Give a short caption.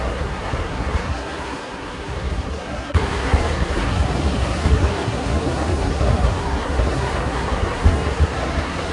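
Surf on the beach with wind blowing on the microphone: a steady rushing noise with a heavy low buffeting, swelling and easing now and then.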